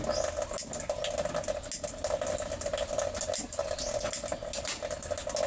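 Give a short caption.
Lidded pot boiling on a lit LPG gas range: constant irregular bubbling and crackling over a steady hum.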